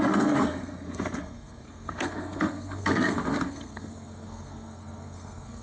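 Hard plastic wheels of a child's ride-on toy quad bike rolling over a rough concrete path, in two short rumbling spurts with a few sharp clicks between them.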